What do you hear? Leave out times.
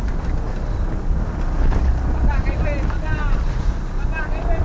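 Steady low rumble of a small fishing boat's engine running.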